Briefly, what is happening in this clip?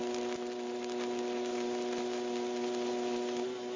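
Stick-welding arc crackling and sizzling over a steady droning hum.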